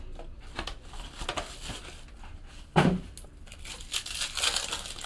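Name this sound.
card pack wrapper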